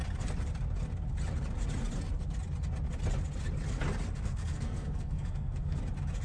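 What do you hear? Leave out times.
VW Fusca (Beetle) 1600 dual-port air-cooled flat-four engine running as the car drives, heard from inside the cabin.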